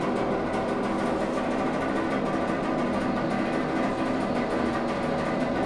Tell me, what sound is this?
Sound effects > Objects / House appliances
Faulty Bathroom Fan
Recording of a faulty, rattling bathroom fan.
fan, bathroom, faulty, motor, rattle